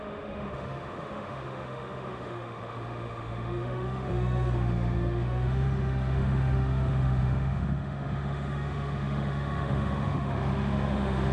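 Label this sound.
tractor engine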